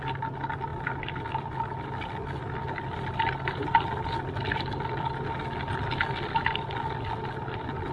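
A small vehicle rolling along a paved path: a steady hum with a constant thin whine, and scattered light clicks and rattles.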